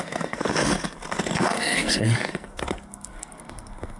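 Footsteps crunching over packed snow and broken slabs of roof ice, a run of crackling crunches that thins out after about three seconds.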